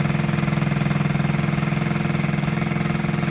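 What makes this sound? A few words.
motorcycle engine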